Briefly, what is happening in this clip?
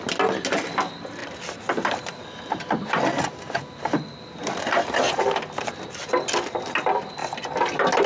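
Irregular rustling, scraping and clicking of wire in plastic loom being pulled and fed up through a pickup truck's engine bay by hand, mixed with camera handling knocks.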